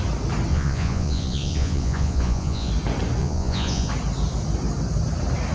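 Birds chirping now and then, a few short sharp chirps over a steady low outdoor rumble.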